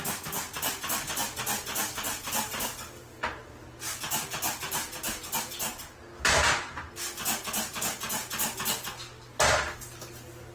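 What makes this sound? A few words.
scrubbing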